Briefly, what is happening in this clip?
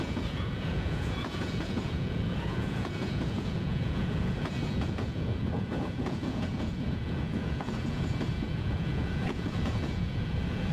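Freight train of covered hopper cars rolling past at steady speed: a continuous rumble of steel wheels on rail, with repeated clicks and clacks as the wheels cross rail joints.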